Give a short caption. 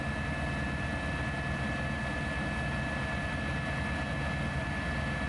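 Helicopter in flight heard from inside the cabin: a steady low drone of engine and rotor with a constant high-pitched whine over it.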